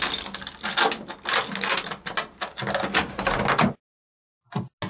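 A door's chain lock and latch being undone: a quick run of metallic clicks and rattles that stops abruptly about four seconds in, followed by a few short knocks.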